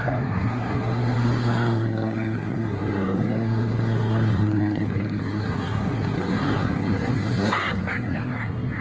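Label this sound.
motorcycle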